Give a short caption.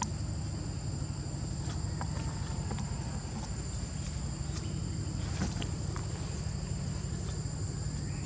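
Steady, high-pitched drone of an insect chorus over a low steady rumble, broken by a few sharp clicks.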